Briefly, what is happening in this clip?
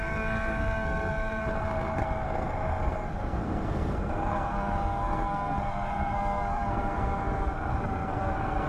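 Yamaha Fazer 600 (FZ6) inline-four with a straight-pipe exhaust running at cruising speed.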